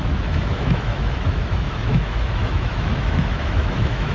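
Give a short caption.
Heavy rain on a car, heard from inside the cabin as it drives through floodwater: a steady rushing hiss over a low rumble, with irregular dull thumps.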